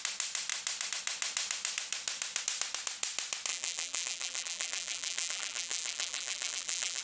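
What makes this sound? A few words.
Tesla coil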